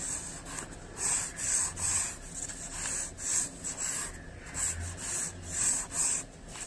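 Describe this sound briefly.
Pencil strokes scratching across drawing paper.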